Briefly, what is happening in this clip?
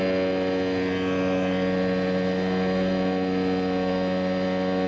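Mosquito Air ultralight helicopter in flight, heard from on board: its engine and rotor running steadily at a constant pitch.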